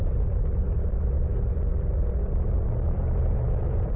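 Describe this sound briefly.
Yamaha MT-07's 689 cc parallel-twin engine and exhaust running steadily at cruising speed, about 90 to 100 km/h in fifth gear.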